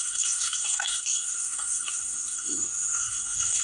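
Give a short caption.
Hot oil sizzling and crackling in a granite-coated wok as garlic cloves fry.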